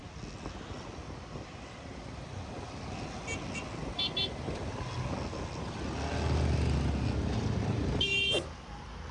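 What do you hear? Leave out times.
Motorcycle riding through city traffic: engine running and swelling as it speeds up and eases off, over a steady road noise.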